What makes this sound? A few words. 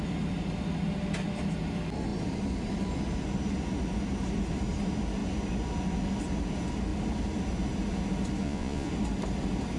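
jet engine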